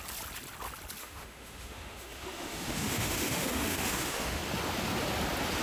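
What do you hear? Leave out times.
Small waves lapping up onto a sandy beach.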